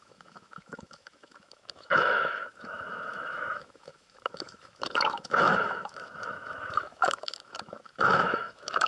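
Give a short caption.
Underwater sound picked up through an action camera's housing: irregular knocks and gurgling water as a diver handles a speared grouper, over a steady high tone.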